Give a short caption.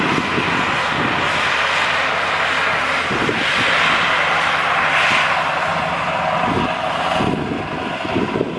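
Diesel engine of a Maxxi Bimo X-treme 2.0 rice combine harvester running steadily, with wind buffeting the microphone.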